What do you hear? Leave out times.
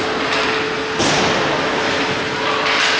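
Ice hockey play echoing around an indoor rink: four sudden knocks and scrapes of puck, sticks and skates against the boards and ice.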